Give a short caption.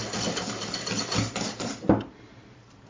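A wire whisk beats a runny egg, sugar and oil batter in a glass bowl, making a fast, steady clatter of wire against glass.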